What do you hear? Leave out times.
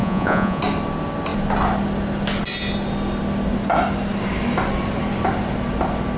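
Wooden spatula knocking and scraping against a non-stick frying pan as a pancake is worked loose and flipped, a scattering of light taps.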